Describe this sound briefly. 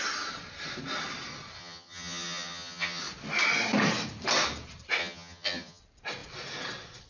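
A person breathing heavily and wheezing.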